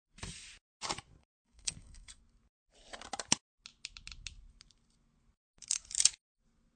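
A string of short plastic clicks, taps and rustling from a small pixel-display gadget being handled and unpacked by hand, in separate bursts with brief silences between.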